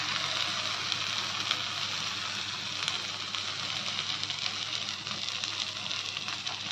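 Spice-paste-coated okra pieces frying in mustard oil on a flat iron tawa over a low flame: a soft, steady sizzle.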